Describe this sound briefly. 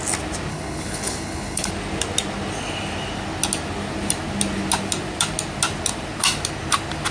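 Fingertips and nails pressing and smoothing textured grip tape onto the plastic shell of a Razer Viper Mini gaming mouse: irregular small clicks and crackles.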